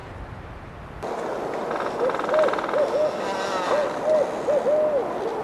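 Barred owl giving its who-cooks-for-you-all hooting call, a spring courtship call: two phrases of rhythmic, slurred hoots. It follows a second of low rumble at the start.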